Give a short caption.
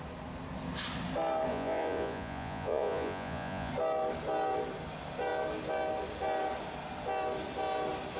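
Lead diesel locomotive of a Norfolk Southern freight, a GE C40-9W, sounding its multi-chime air horn in a long run of repeated blasts, some short and some longer.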